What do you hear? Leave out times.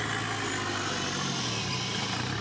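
Off-road vehicle's engine, heard from inside its cab, running and revving while it is winched out of deep mud by two winches.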